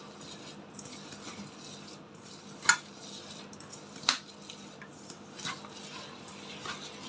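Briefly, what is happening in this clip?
Grated raw potato, flour and spices being mixed together by hand in a bowl: a soft continuous rubbing.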